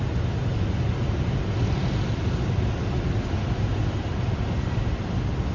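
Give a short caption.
Steady low rumble of a semi-truck, heard from inside its cab.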